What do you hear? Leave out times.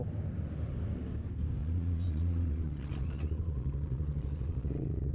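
Hanway Scrambler 250 motorcycle's single-cylinder, air-cooled four-stroke engine running steadily while the bike is ridden.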